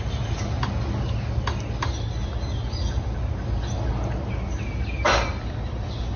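Outdoor background sound: a steady low rumble with faint bird chirps and scattered small clicks, and one sharp knock about five seconds in.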